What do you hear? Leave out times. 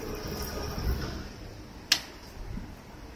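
Zowell XEB 1.5-ton walkie electric stacker's drive motor whining, rising and falling in pitch as it is worked through the tiller, over a steady hum.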